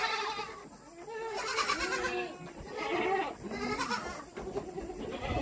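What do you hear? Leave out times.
Goats bleating over and over, one call after another with some overlapping, each call wavering in pitch.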